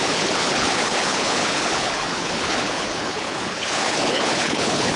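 Small ocean waves breaking and washing up on a sandy shore: a steady rushing wash that swells louder about four seconds in.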